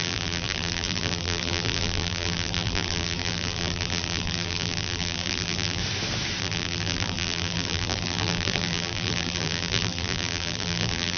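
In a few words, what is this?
rain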